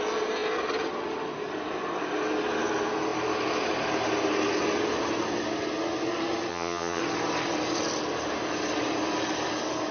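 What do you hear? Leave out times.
A field of Thunder Car race cars running laps on a short oval, many engines together. The engine note rises and falls, and the sound swells and eases several times as the pack comes around.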